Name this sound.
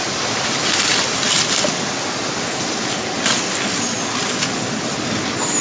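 wood stick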